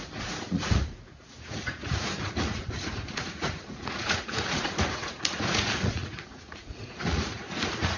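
Irregular rustling and a few soft knocks of someone moving about right next to the microphone.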